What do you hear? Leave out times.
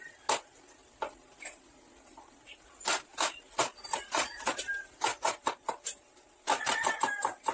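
Kitchen knife chopping garlic cloves on a wooden cutting board.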